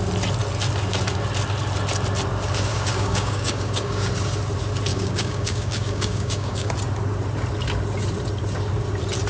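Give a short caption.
Minced beef being squeezed and pressed by gloved hands onto a flat metal skewer: soft wet squelching and patting of the meat in quick, irregular clicks. A steady low hum runs underneath.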